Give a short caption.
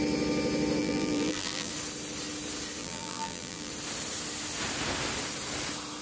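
CNC milling machine spindle running at high speed, a steady multi-tone whine, as a fine engraving cutter carves a metal die with a scraping, hissing cutting noise.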